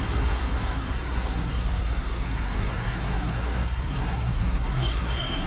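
Bus and jeep engines running at close range as traffic pulls away, a steady low rumble. A high steady beep, like a vehicle horn or reversing beeper, sounds for about a second near the end.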